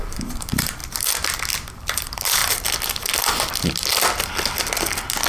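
Foil wrapper of a hockey trading card pack crinkling in irregular bursts as it is handled and opened by hand.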